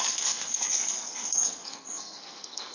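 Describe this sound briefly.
Scattered light rustles and footsteps on a leaf-strewn path.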